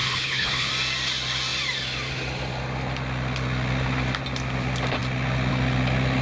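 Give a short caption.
Mini hydraulic excavator's diesel engine running steadily while its boom-mounted hydraulic saw head cuts through pine stems in stretches of harsh sawing noise. A few sharp cracks break through the running sound.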